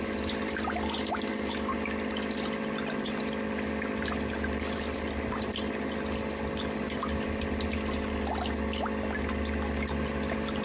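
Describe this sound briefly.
Water trickling and dripping from small stainless-steel toy vessels, a miniature tap dispenser and bucket, as they are dipped into and lifted out of swirling water, with scattered small drips and clinks. A steady low mechanical hum runs underneath.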